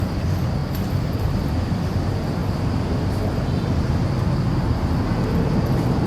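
Steady outdoor insect chorus, one even high-pitched drone, over a low steady rumble.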